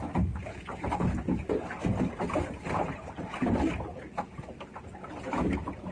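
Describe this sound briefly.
Sounds aboard a small fishing boat at sea: irregular knocks against the hull and water noise.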